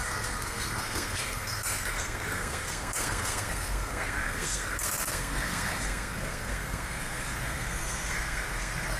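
An Irish Setter puppy and an older dog play-wrestling on a wooden floor: claws scrabbling and clicking on the boards, with two sharp clicks and a quick rattle of clicks about four and a half seconds in.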